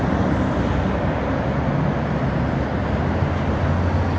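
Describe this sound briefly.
Steady urban road traffic noise: a constant hum of passing vehicles.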